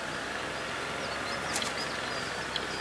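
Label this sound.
birds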